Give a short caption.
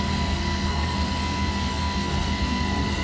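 Loud, steady cabin noise inside a Navy helicopter in flight: engine and rotor noise with a constant high whine running through it.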